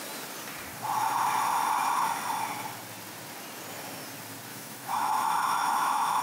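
A woman breathing slowly and audibly through the nose, quietly: two long breaths of about a second and a half each, some four seconds apart.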